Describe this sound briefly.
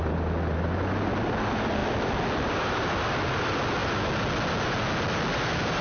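Mitsubishi Lancer Evo X N4 rally car's turbocharged 2.0-litre four-cylinder running under load on gravel, heard under a loud even rush of wind and tyre noise.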